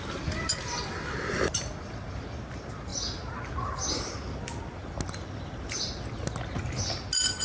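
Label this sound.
glassware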